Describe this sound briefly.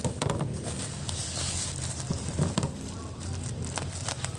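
Plastic bubble-wrap mailer crinkling and crackling as it is handled and torn open by hand.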